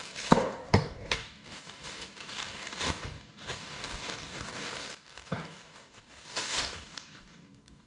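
Clear plastic bag crinkling as it is pulled off a glass canister jar and handled, with a few sharp knocks and clicks along the way; the rustling fades toward the end.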